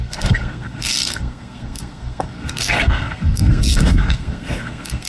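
Fishing reel working against a hooked fish: its gears and ratcheting drag click and whirr in uneven spurts as line is cranked in and pulled off.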